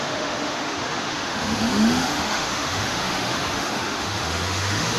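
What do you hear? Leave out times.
Street traffic: cars and an articulated city bus driving through a roundabout, engines rising in pitch as they pull away.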